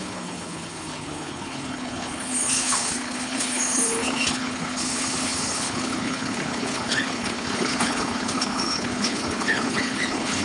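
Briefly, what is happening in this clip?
Mack LEU garbage truck with a Heil Rapid Rail automated side-loader.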